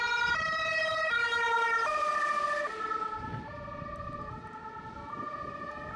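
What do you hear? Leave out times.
Two-tone German emergency-vehicle sirens (Martinshorn) from a convoy of fire engines and a command car driving past.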